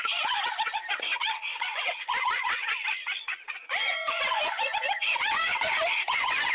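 A dense clamour of many bird calls at once, chirping and clucking and overlapping without pause. About three and a half seconds in, a held whistle-like tone joins for a second or so.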